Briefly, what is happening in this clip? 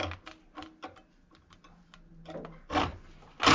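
A high-speed handheld power tool cutting down a steel bolt that is too long.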